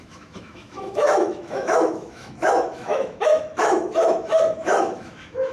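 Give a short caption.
Shelter dogs barking in four bouts of several quick, sharp barks.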